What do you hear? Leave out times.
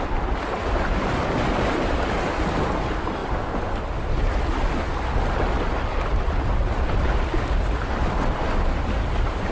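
Small waves washing against a lakeshore.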